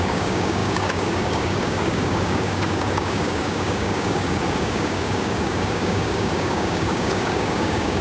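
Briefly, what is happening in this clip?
Steady rushing of river water pouring over a low weir.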